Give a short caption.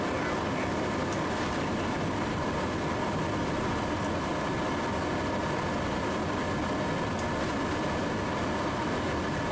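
Inside the cab of a 1948 Swedish class Hg electric locomotive under way: the loud, steady drone of its noisy cooling fans mixed with running noise from the wheels and track.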